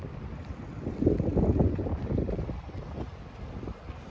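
Wind buffeting the microphone of a camera carried on a moving bicycle: a low, rumbling rush, with a stronger gust about a second in that lasts a second or so.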